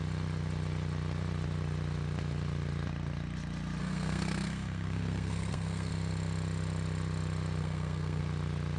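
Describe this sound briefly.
Triumph Bonneville T100's parallel-twin engine running under way, the exhaust note rising and dropping a few times with throttle and gear changes.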